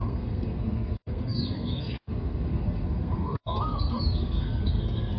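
Birds chirping outdoors: short, quick downward-sliding calls over a steady low background hum. The sound cuts out for an instant four times.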